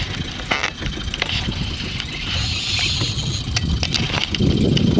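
Small boat's engine running low under water and wind noise, with a few sharp clicks and a short hiss from the spinning reel as a fish is reeled in on a bent rod. The low rumble grows louder near the end.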